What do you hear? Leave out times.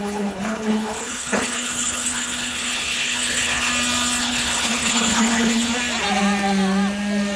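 Engine of the concrete pumping equipment running steadily at high speed while concrete is pumped through the hose.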